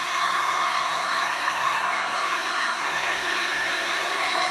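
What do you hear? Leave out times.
Handheld electric heat gun blowing hot air over wet epoxy resin.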